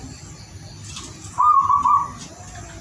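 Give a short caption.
Zebra dove (perkutut) cooing.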